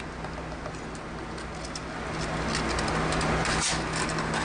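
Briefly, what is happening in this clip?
Scattered sharp clicks and short scrapes.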